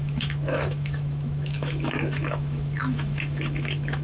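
Close-miked mouth sounds of biting into and chewing a soft cream-topped strawberry donut: irregular wet smacks and clicks over a steady low hum.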